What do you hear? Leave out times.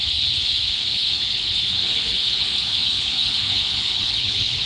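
A large flock of birds calling all at once in the trees, making a dense, steady chorus that does not let up.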